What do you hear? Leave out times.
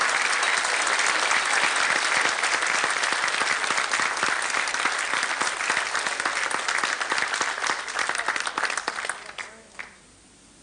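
Audience applauding steadily.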